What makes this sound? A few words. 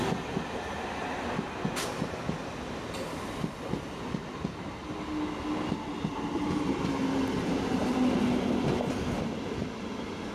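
train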